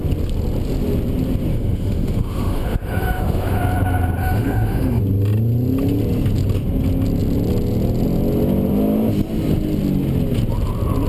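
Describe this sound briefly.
Subaru Impreza WRX wagon's turbocharged flat-four engine, heard from inside the cabin, revving up and easing off again and again through a tight gymkhana course. Tyres squeal at several points as the car slides through the turns.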